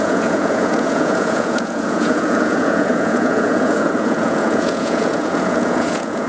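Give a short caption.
Beef burger patties sizzling steadily on a cast iron grill grate over a pellet grill running at about 720 degrees, with a few faint light clicks.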